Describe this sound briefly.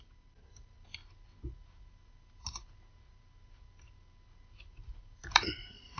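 Scattered light clicks of a computer mouse and keyboard as a Blender scene is navigated and objects are selected.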